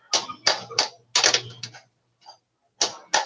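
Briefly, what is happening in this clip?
Hammer tapping a nail or punch through a thin metal sheet on a wooden board, punching grater holes: sharp metallic taps in quick clusters of two to five.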